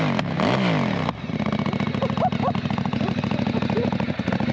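Ducati Diavel 1260's 1262 cc V-twin blipped twice in the first second or so, each rev rising and falling, then settling into a steady idle with an even pulsing beat.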